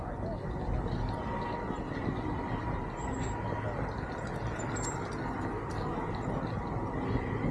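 Steady low rumble of a wheelchair rolling along a paved path, with wind on the microphone and a faint steady whine running underneath.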